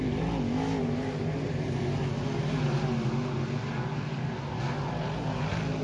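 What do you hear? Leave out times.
Dirt-track race cars running laps, their engines rising and falling in pitch in waves as they pass and accelerate out of the turns.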